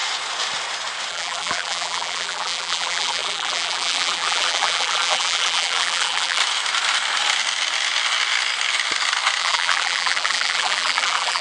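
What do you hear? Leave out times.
Lionel O gauge steam freight train running on three-rail track.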